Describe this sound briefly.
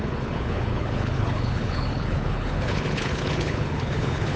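Busy street-market ambience: a steady rumble of traffic and a crowd's background noise.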